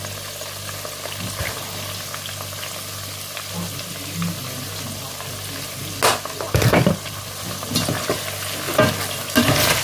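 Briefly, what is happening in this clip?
Pork pieces frying in oil in a pot, with a steady sizzle.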